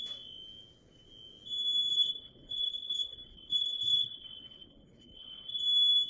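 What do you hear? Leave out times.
Smoke alarm sounding a high-pitched beep in repeated groups of three with a short pause between groups.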